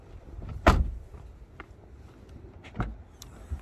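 Suzuki Vitara rear passenger door swung shut, with a loud thud about a second in. Lighter clicks follow, then a second, duller thump near the three-second mark.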